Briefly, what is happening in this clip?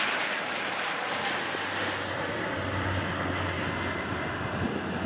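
Rolls-Royce Trent 700 jet engines of an Airbus A330-243 roaring steadily as the airliner rolls down the runway after landing.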